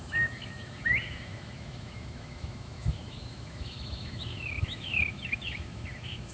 Sound effects > Animals
Various Birds - Hawk's Point Golf Course; Includes Northern Mockingbird, Red-bellied Woodpecker, Male Red-Winged Blackbird, Northern Bobwhite, and Northern Cardinal; Some Insects
Five species of bird calling, as said on the title.
birds, blackbird, bobwhite, cardinal, field-recording, golf, mockingbird, red-bellied-woodpecker, red-winged-blackbird, woodpecker